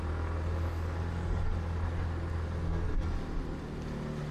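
Motorcycle engine running steadily while riding, a low hum under a rush of wind and road noise on wet asphalt; the level dips a little near the end.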